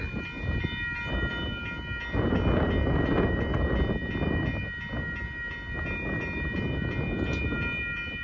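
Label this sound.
crossing bell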